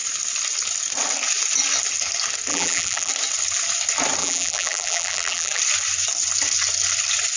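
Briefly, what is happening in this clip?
Whole boiled duck eggs frying in hot mustard oil in a kadai: a steady, loud sizzle.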